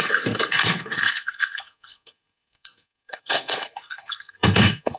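Crinkly rustling and clicking of packaging being handled, with two louder knocks in the second half, the second the loudest.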